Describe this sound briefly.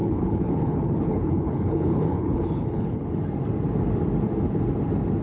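Steady, low rushing cabin noise of an Airbus A220-300 in cruise flight: airflow and engine noise from its geared turbofans.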